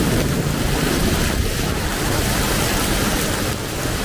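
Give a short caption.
Heavy tropical rain pouring steadily onto a street, a dense hiss of drops splashing on wet pavement and standing water.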